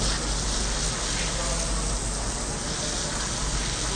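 Waterjet cutting machine hissing steadily as its high-pressure water jet sprays over a metal sheet.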